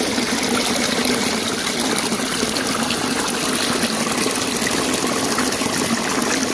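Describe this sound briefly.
Shallow water trickling and flowing steadily over sand, a continuous even rush with no distinct splashes standing out.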